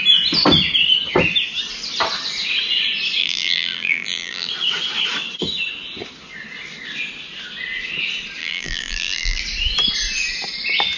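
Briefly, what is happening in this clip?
Songbirds chirping and singing continuously.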